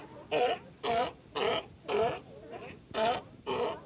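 California sea lions barking in a quick series of about six barks, roughly two a second.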